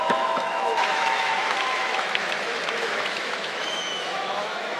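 Arena crowd applauding, a dense patter of claps with scattered voices, easing off toward the end.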